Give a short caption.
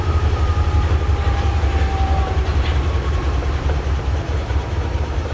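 Norfolk Southern diesel-electric freight locomotive running with a loud, steady low throb.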